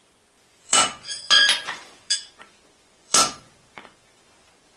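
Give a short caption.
Portable band saw cutting through rusty sheet steel.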